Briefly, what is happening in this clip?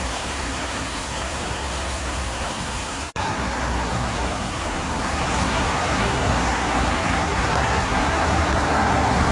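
Steady hiss of rain and a small stream trickling over rocks, over a low rumble of distant city traffic.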